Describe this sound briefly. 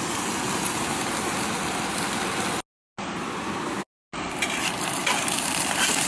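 Cubes of fat sizzling and crackling in a metal frying pan, turned with a slotted spatula.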